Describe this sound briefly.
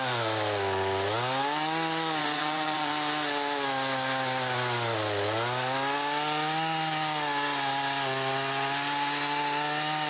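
Stihl MS170 two-stroke chainsaw cutting through a log at high revs, its pitch sagging briefly several times as the chain bogs in the wood.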